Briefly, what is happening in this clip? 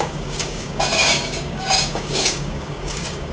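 Senegal parrot chewing and crunching on a small red item held in its foot.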